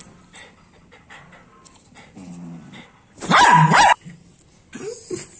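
A dog barks twice in quick succession, loud and sharp, about three and a half seconds in; before that there are only a few faint ticks.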